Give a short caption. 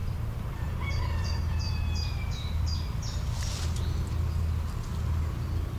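A small songbird singing a run of about six high, repeated notes, over a steady low rumble.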